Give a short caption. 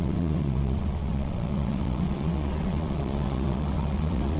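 Piston engine and propeller of a light high-wing aircraft droning steadily, heard inside the cabin during aerobatic manoeuvres.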